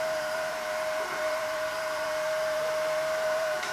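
Steady hum with one clear mid-pitched tone and fainter higher tones over a low background hiss; nothing starts or stops.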